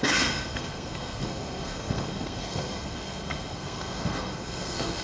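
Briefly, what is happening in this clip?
Soft footsteps going up a carpeted staircase, faint over room tone.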